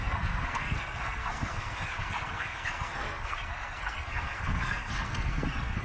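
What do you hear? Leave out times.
A large flock of five-week-old broiler chickens in a poultry house making a constant chorus of overlapping soft clucks and chirps, with a low rumble underneath.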